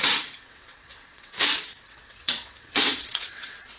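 Packing tape being ripped off a cardboard box: three short, sharp rips about a second and a half apart, with a fainter one just before the last.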